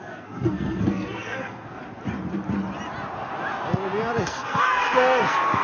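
Voices talking over stadium background noise. The noise grows louder about four and a half seconds in, where one voice rises and holds a high, drawn-out pitch.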